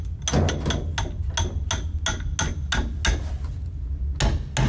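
A hammer tapping a steel bolt through a wooden gate post: about ten light, quick blows, a short pause, then harder strikes near the end. Each blow has a high metallic ring.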